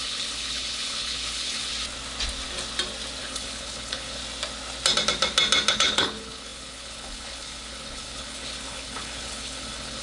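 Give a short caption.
Diced chicken sizzling steadily as it browns in a little olive oil in a non-stick pot.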